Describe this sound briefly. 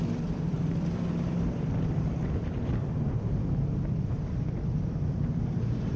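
Stock-car engines running hard in a racing pack, heard from an onboard camera on one of the cars.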